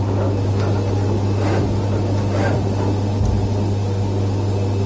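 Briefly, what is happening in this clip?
Vulcan FC-500VC flatbed cutting plotter at work while it reads its registration marks: a steady low hum, with the tool head and gantry moving about in rapid clicks and whirs.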